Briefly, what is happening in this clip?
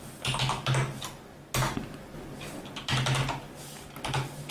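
Typing on a computer keyboard: runs of key clicks broken by short pauses.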